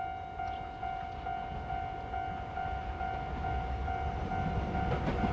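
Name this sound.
crossing bell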